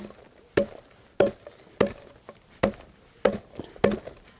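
Green fodder stalks being chopped by hand with an axe blade against a sheet on the ground: about eight steady chops, one every half second or so, each a sharp dull thwack. The forage is being cut into short pieces, under about 3 cm, for silage.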